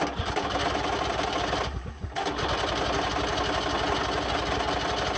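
Trabant 601's two-cylinder two-stroke engine being cranked over fast by its starter without catching, with a brief easing about two seconds in. This happens despite petrol and oil put straight into the cylinders: a bad sign, and the owner suspects the engine is not drawing in fuel.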